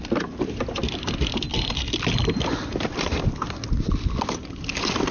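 Scattered knocks, taps and rustles of a landing net and a freshly caught fish being handled on a plastic kayak deck, with one louder knock about one and a half seconds in.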